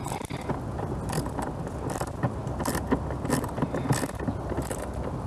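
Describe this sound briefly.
Socket ratchet wrench clicking in repeated short runs as it turns out a bolt on the air-filter housing.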